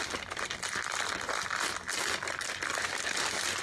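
Brown paper bag crinkling and rustling as it is unfolded and opened by hand, a continuous stream of papery crackles.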